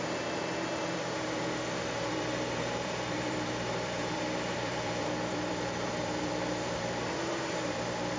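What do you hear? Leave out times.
Bobcat T190 skid steer's diesel engine running steadily under load as its hydraulics strain to lift a heavy engine unit.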